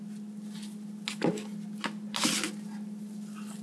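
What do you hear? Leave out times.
Cloth pad wiping polyurethane finish onto a hardwood box.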